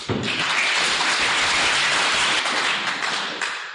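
A room of people clapping: the applause swells in a moment after the start, holds steady for about three seconds, then dies away near the end.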